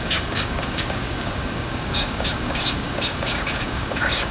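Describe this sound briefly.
Pen writing on a paper tanabata wish strip (tanzaku): faint, quick scratching strokes in short runs with pauses between them.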